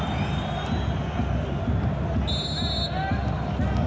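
Steady crowd noise from a packed football stadium. About two and a half seconds in, a referee's whistle gives one short blast, the signal that the set piece can be taken.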